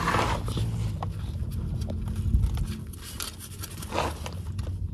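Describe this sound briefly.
Hand-tool work on a car's differential plug: scraping and rustling.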